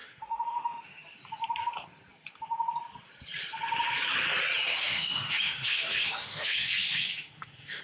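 A bird repeats a short, clear note about once a second. About three and a half seconds in, a louder, harsh, noisy sound with rapid pulses takes over for about four seconds, then fades.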